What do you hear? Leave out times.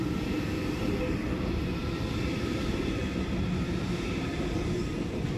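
Deutsche Bahn ICE high-speed electric train running past along the platform: a steady whine from its electric drive over wheel and rail rumble. A lower hum slowly rises in pitch as the train gathers speed.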